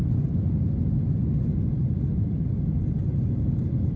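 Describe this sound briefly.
Steady low rumble of a Boeing 737-900ER's CFM56 jet engines and airflow, heard inside the cabin over the wing during the climb after takeoff.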